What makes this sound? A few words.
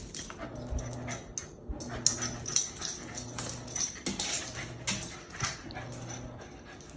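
dog claws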